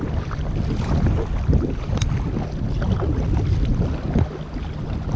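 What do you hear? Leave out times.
Wind rumbling on the microphone over water splashing and lapping around a folding kayak at sea, with irregular short splashes throughout.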